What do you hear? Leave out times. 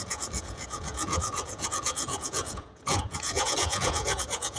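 A bare hacksaw blade, held in the hand, sawing fast back and forth through a strip clamped in a bench vice.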